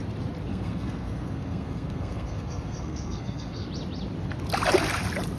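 River water rushing steadily around an angler's hands and legs, with light splashing as an Atlantic salmon is held in the current for release, and one louder splash about four and a half seconds in.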